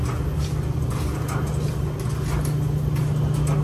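Coin-operated laundromat clothes dryer running: a steady hum with faint, irregular ticks from the load tumbling in the drum.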